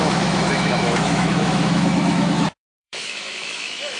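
V8 engine of a CJ-5 Jeep rock crawler running steadily at low speed, a deep even hum. It cuts off abruptly about two and a half seconds in, and after a brief silence only a much quieter outdoor background remains.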